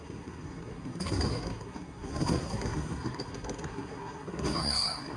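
Perodua Kelisa running, with a steady low hum and three short squeaky swells about a second or two apart. The car is being checked for an A/C compressor and relay that cycle on and off ('tik tak') with a slow idle.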